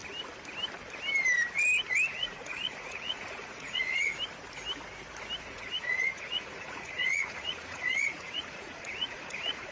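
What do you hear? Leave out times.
Small birds chirping.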